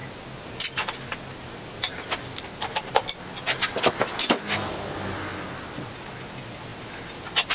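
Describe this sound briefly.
Metal hand tools and engine parts clinking and clicking in scattered bursts during hand work on a bare LS 5.3L V8 block.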